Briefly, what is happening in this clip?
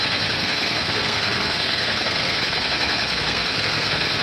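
Multi-needle embroidery machine stitching at speed, a rapid, steady clatter of needle strokes.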